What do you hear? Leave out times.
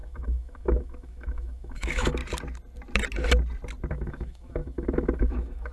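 Handling noise from a body-worn action camera.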